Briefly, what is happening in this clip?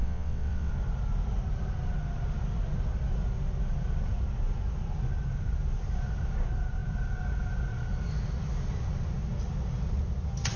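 Toronto Line 2 subway train running, heard from inside the car: a steady heavy rumble of wheels on rails with faint whines gliding up and down.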